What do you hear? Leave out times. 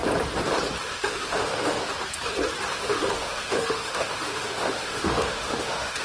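Steady rain falling, with many separate drops striking close by.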